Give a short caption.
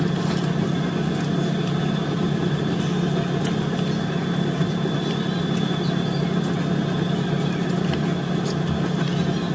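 A steady mechanical hum with a thin, high, constant whine above it, and faint light clicks.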